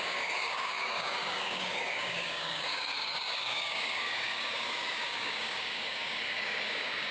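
TT-scale model of a T478 diesel locomotive running on track, its ZIMO sound decoder playing diesel engine sound through a tiny speaker, mixed with the running noise of the model's motor and wheels. The sound swells twice, about one and three seconds in.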